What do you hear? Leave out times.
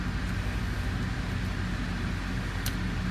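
Steady low background hum, unchanging throughout.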